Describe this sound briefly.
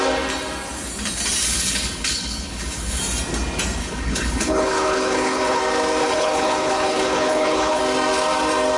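Union Pacific diesel locomotive's multi-chime air horn sounding four blasts for a grade crossing.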